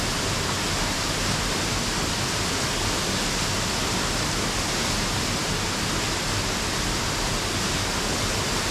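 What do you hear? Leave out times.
Steady rush of a small waterfall pouring into a creek pool.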